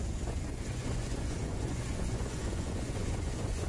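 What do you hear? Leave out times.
Wind buffeting the microphone of a motorcycle under way, a dense low rumble over the engine and road noise.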